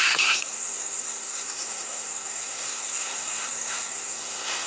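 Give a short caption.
Insects calling: a steady high-pitched drone.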